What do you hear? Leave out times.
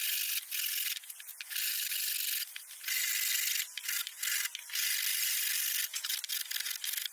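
Hand saw cutting through a length of softwood timber. The sped-up strokes run together into a near-continuous rasp with brief breaks, and the saw is very blunt.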